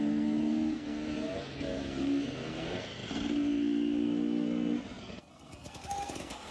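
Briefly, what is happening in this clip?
Dirt bike engines revving up and down, the pitch rising and falling with the throttle as the riders hold wheelies.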